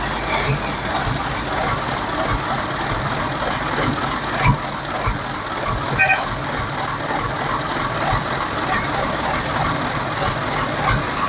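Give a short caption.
Diesel truck engine, a UD Nissan, idling steadily, heard close to its open exhaust pipe. The engine is losing coolant, which the mechanic puts down to an internally cracked cylinder head.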